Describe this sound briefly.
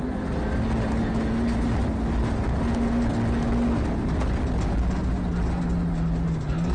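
Peugeot 306 rally car engine heard from inside the cabin, running hard at high revs at full stage speed, its pitch repeatedly climbing and dropping as the driver accelerates and lifts.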